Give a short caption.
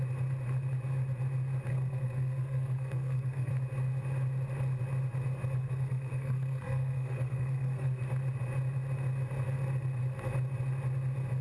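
Wakesurf boat's inboard engine running at a steady cruising speed, a constant low drone that does not change, over an even hiss of rushing water.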